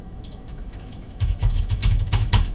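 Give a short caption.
Computer keyboard being typed on: a few scattered key taps.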